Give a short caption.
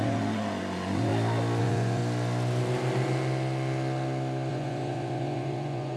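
Boat outboard motor starting up and opening up.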